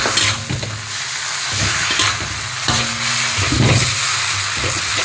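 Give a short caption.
Metal spatula scraping and clanking against a large metal wok as flat rice noodles are stir-fried, over a light sizzle.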